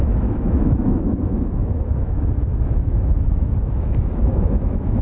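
Strong wind buffeting the microphone: a heavy, steady low rumble. A single faint click comes near the end.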